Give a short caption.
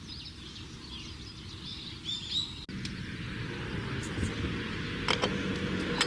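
Small birds chirping over outdoor ambience.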